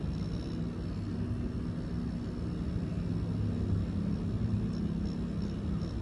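Permanent-makeup tattoo machine running with a steady low hum.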